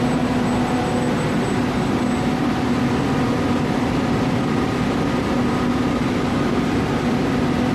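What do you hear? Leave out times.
5-axis CNC router running a program: a steady machine hum with a held low tone and a few fainter steady tones.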